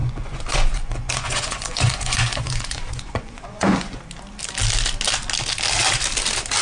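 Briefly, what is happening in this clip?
2019-20 Upper Deck Stature hockey card box being opened by hand: a pack's plastic wrapper crinkles and tears open in irregular crackles.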